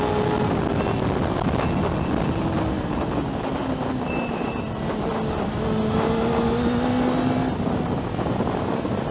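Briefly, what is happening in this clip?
Racing sidecar outfit's engine heard onboard at speed, wind rushing over the microphone.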